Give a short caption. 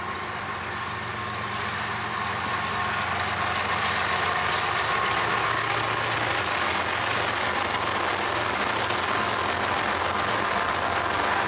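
CSX freight train passing close by.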